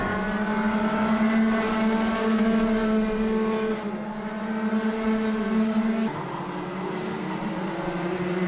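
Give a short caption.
Several Rotax Max 125cc single-cylinder two-stroke kart engines running at racing speed as karts lap the circuit, a steady high buzz whose pitch rises and falls slowly.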